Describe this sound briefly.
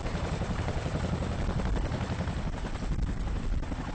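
CH-47 Chinook tandem-rotor helicopter running.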